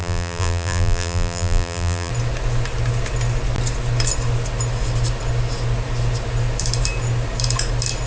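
Scattered light clicks and ticks from a Penn Spinfisher 6500SS spinning reel as its spool and newly fitted drag knob are turned by hand to test the drag, over a steady low hum.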